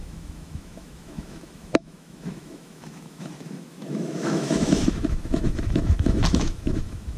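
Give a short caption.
A kitten pawing and batting at a cat-teaser toy dragged over tatami matting and a carpeted cat tower: scuffing, rustling and light taps.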